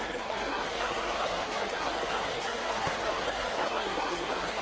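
Shallow river flowing over and between a line of stepping stones: a steady, even rush of water.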